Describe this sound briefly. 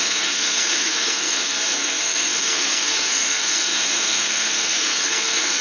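Belt grinder running steadily, its abrasive belt hissing as a hand-held steel graver blank is ground against it, throwing sparks.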